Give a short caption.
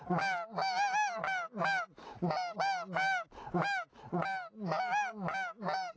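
Snow goose calling.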